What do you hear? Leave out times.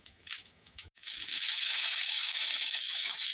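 Paddu (appe) batter frying in oil in an appe pan on low flame.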